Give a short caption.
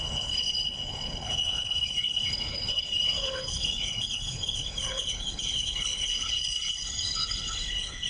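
Freight train of open box wagons rolling past close by, a steady heavy rumble of wheels on rail.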